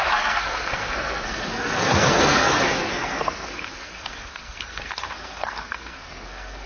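Small waves washing up a beach of round pebbles: one surge about two seconds in, then the water drains back through the stones with a scatter of small clicks and rattles.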